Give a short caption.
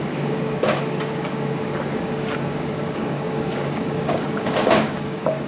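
Wooden pestle knocking and scraping in a clay mortar as boiled bamboo-shoot strips are pounded and mixed.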